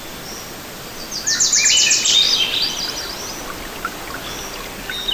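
Forest ambience: birds singing over a steady rush of river water, with a fast trill of high notes about one and a half seconds in, followed by scattered chirps.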